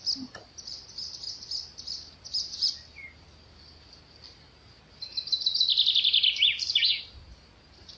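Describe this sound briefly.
Small songbirds singing.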